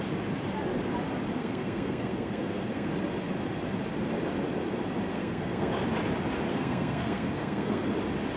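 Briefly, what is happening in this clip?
Empty coal train's hopper cars rolling past steadily: a continuous rumble of steel wheels on rail.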